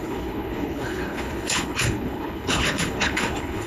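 Laser-cut steel plates being slotted into a steel frame: about six light metal clinks and taps in the second half, the first the loudest.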